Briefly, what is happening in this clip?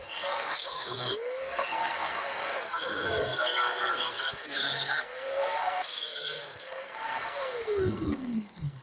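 Angle grinder cutting steel square tubing with a cutting disc: the disc shrieks through the metal in repeated passes over a steady motor whine that dips and recovers with each pass.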